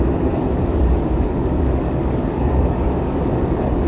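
Steady rumble of a moving subway train heard from inside the carriage: wheels on the track and running gear, even and unbroken.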